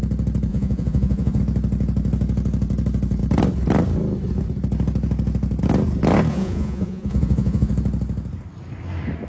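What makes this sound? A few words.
engine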